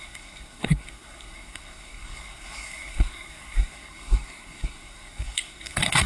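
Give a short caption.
Handling noises: a few sharp knocks and thumps.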